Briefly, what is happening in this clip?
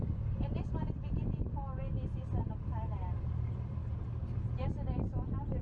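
Open-sided tour tram running along a farm track: a steady low rumble from the vehicle and its tyres.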